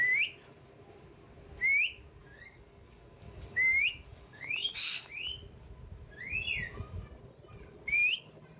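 Indian ringneck parakeets giving a series of short rising whistles, one every second or two, with one louder, harsher call a little past halfway.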